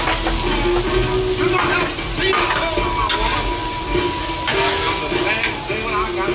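Onions sizzling on a Blackstone steel flat-top griddle while a metal spatula stirs them, with scattered sharp clicks and scrapes of the spatula on the griddle.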